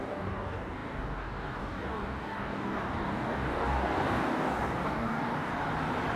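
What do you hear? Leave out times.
City street traffic: cars driving past one after another, each pass swelling and fading.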